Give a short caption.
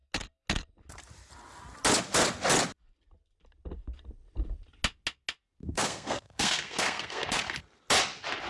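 Gunfire from AR-style scoped rifles: many sharp shots, fired in quick strings with short pauses between them.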